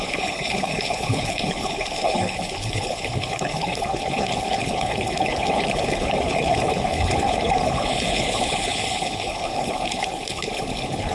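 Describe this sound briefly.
Underwater ambience recorded on a diving camera: a steady, muffled rush of water.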